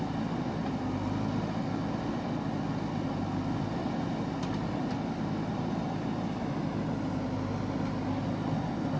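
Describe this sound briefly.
JCB backhoe loader's diesel engine running steadily while the machine digs, at a constant level with no breaks.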